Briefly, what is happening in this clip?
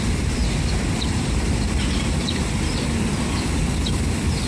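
Birds chirping and calling in short, scattered notes over a steady low rumble of outdoor background noise.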